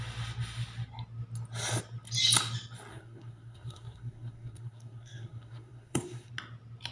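Slurping hot instant noodles off a fork: a soft breathy hiss first, then a louder slurp about two and a half seconds in. A few sharp clicks follow near the end.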